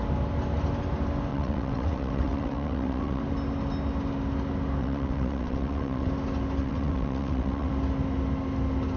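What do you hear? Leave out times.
Volvo B7TL double-decker bus's six-cylinder diesel engine pulling at a steady cruise, heard inside the upper deck with a constant road and body rumble. The engine's drone sinks slowly in pitch.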